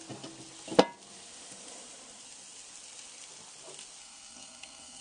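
A cast-iron clank about a second in as the inverted camp-oven lid is shifted on the deep camp oven, the metal ringing briefly. After it comes a steady sizzle from the ribs cooking over charcoal briquettes inside the oven.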